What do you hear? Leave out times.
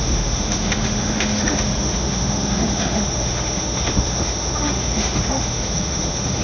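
Crickets trilling in one unbroken, steady high-pitched drone.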